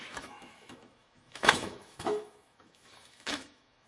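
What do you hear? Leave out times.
Cardboard box and foam packaging being handled: a series of thunks, knocks and scrapes as the box is opened and its foam insert lifted out.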